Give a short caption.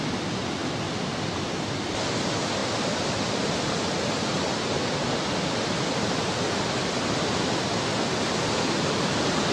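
Mountain stream rushing over rocks and boulders, a steady wash of water noise.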